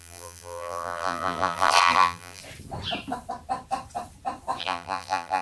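Chickens clucking: a drawn-out call, a loud squawk about one and a half seconds in, then a steady run of quick clucks, about five a second.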